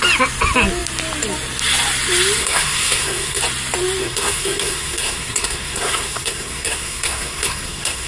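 A metal ladle stirs and scrapes in a small steel wok over a steady light sizzle of frying in oil. The ladle clinks sharply against the pan about twice a second.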